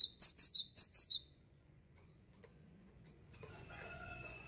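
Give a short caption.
Cinereous tit (gelatik batu) singing.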